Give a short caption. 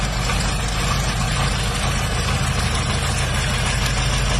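Cummins turbo-diesel engine in a Hummer H1 idling steadily.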